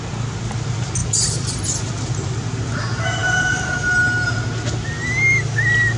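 A rooster crowing, one long held call about three seconds in, followed by two short rising chirps near the end. A steady low hum runs underneath, and a brief high hiss comes about a second in.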